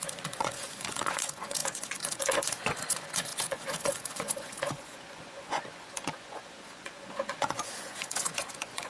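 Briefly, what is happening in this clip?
Atlas beetle and Japanese giant stag beetle grappling on a bark-covered log: irregular scratching and clicking of their legs on the bark and their hard shells knocking together, busiest through the first two-thirds and sparser after.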